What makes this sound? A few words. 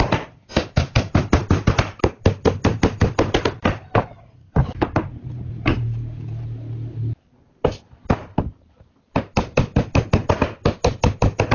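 hammer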